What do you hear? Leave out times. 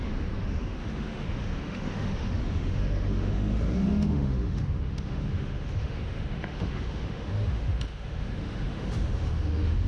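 Road traffic heard from a moving rider: a steady wind rumble on the microphone, with car engines rising and falling in pitch a few times as nearby vehicles move.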